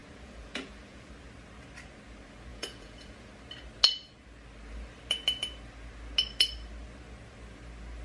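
Metal coffee spoon clinking against a glass coffee jar and a steel portafilter while ground coffee is scooped out: scattered short, ringing clinks, the loudest about three and a half seconds in and a quick run of them around six to seven seconds.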